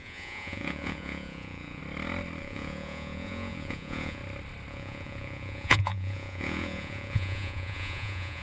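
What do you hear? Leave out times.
Off-road motorcycle engine running as the bike rides over a rough, rutted dirt trail, with clattering knocks from the bike jolting over bumps.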